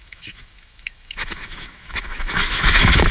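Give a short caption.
Handling noise on a GoPro strapped to a husky puppy's back: scattered clicks and rustling as fur, harness and snow rub against the camera case while the dog moves.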